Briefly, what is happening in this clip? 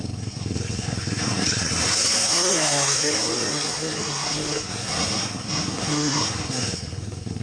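ATV engine running steadily, its pitch swinging up and down as the throttle is worked, in two spells of revving.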